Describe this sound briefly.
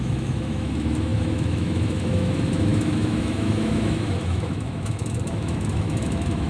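Car engine and road noise heard from inside the cabin while driving.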